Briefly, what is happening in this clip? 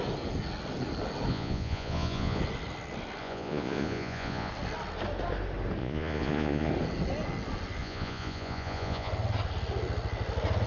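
Fat bike riding over a packed snow trail: steady tyre and frame noise with wind on the microphone.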